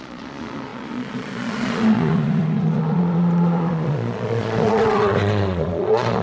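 Ferrari 599 Mansory Stallone's supercharged V12 through its Mansory sport exhaust, driving up and past. The engine note slides down as the car closes in, then rises in two loud surges of revs about four and a half and five and a half seconds in.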